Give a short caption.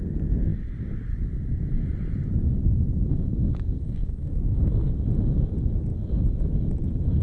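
A steady, loud low rumble with no clear pitch.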